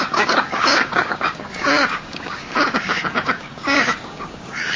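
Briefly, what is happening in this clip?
Ducks quacking over and over in a dense chorus of overlapping calls, with chickens clucking among them.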